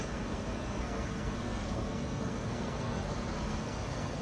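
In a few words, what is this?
vehicle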